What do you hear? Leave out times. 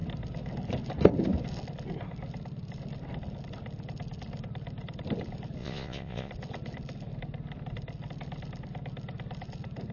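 Small outboard motor idling steadily.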